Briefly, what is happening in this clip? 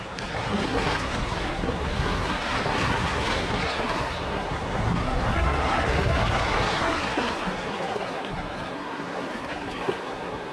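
Shallow river riffle rushing around a kayak being paddled down through it, with paddle splashes and wind buffeting the microphone.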